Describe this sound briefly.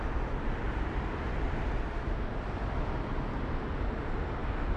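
Jet noise from the two General Electric CF6-80C2 turbofans of an Airbus A300-600ST Beluga climbing out at takeoff power.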